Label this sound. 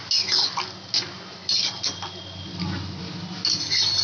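spatula scraping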